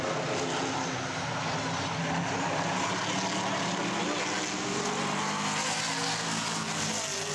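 Super late model stock cars' V8 engines running at speed on an oval, several cars at once, their pitch rising and falling as they pass.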